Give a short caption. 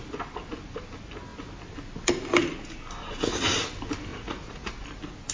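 Close-up chewing and mouth sounds of someone eating soft cream-filled mousse cake, with occasional light clicks of a metal fork against the teeth and the plate.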